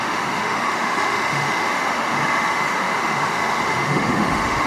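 New Holland CR9.90 combine harvester with a 13.6 m draper header harvesting, its engine and threshing machinery running with a dense steady rumble and a thin high whine, growing slowly louder as it comes closer.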